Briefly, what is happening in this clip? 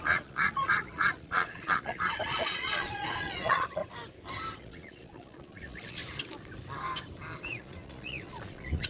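Mixed backyard flock of chickens and ducks calling, with short clucks and squawks throughout.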